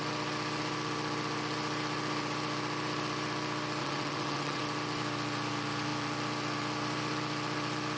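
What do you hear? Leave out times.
ASP FS400AR five-cylinder four-stroke radial model aircraft engine running steadily on its first run.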